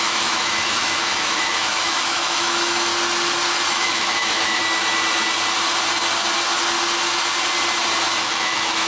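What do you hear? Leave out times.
Small angle grinder spinning up and running steadily as it cuts off a protractor's riveted pin.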